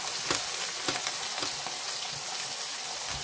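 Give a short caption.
Greasy hamburger patties and buttered buns sizzling on an electric flat-top griddle: a steady frying hiss with scattered small pops of spattering grease.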